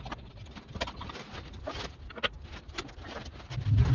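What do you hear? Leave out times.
Small metal clicks and taps of bolts and washers being handled and started by hand against a steel spare tire carrier reinforcement plate.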